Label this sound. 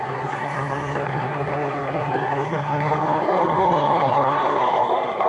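forklift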